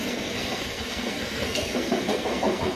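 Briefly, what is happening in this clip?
Freight train passing at speed.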